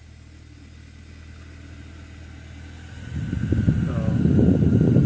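Climate-control blower motor switching on after the fan-speed knob is turned up: from about three seconds in, air rushes out of the dash vent, quickly growing louder, with a faint whine from the blower above it.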